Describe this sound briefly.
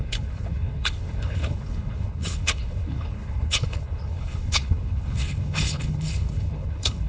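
Eating sounds from a seafood boil: irregular small clicks and crackles as shrimp shells and pieces are handled, peeled and picked from a bowl by hand, over a low steady hum.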